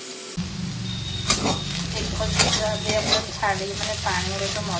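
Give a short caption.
Food sizzling as it fries in a pan, stirred with a spoon that taps and scrapes against the pan many times.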